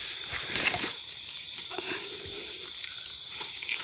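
Steady high-pitched buzzing of forest insects, with soft rustles in dry leaf litter and one sharp click a little before the end.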